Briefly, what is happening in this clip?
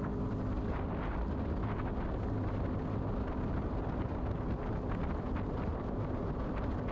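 Mercury 6 hp short-shaft outboard running steadily with the skiff planing at speed, its engine note mixed with wind buffeting the microphone and water rushing past the hull.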